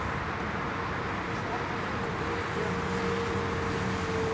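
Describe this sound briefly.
Steady outdoor background noise of the kind distant road traffic makes.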